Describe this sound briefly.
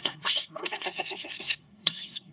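Chickens clucking repeatedly.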